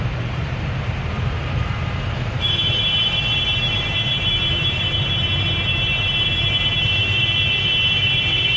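Tractor engines rumbling. About two seconds in, a loud, steady high-pitched alarm-like tone of several pitches together starts suddenly and holds.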